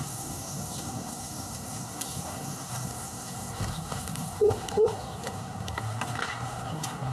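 Wood fire crackling faintly in a fire pit with scattered small pops. About four and a half seconds in come two short squeaks close together, then a sharp click.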